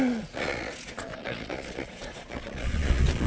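A rider's short voiced exhale, falling in pitch, then hard breathing. About three seconds in, a loud low rumble sets in.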